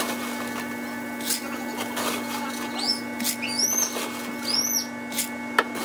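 A steady household-appliance hum with scattered clicks and taps, and three short, high, arching squeaks about two and a half to four and a half seconds in.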